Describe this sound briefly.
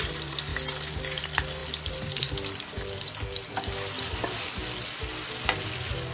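Tofu cubes sizzling as they fry in hot oil in a wok, with sharp clicks of a metal spatula stirring them.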